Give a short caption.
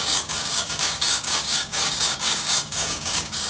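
Wet pumice scouring stick rubbed back and forth on the metal surface of a Magic Chef stove.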